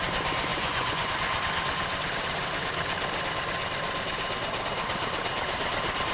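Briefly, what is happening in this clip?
Kaman K-MAX helicopter at a hover, its intermeshing twin rotors beating in a rapid, even rhythm over the steady whine of its turboshaft engine.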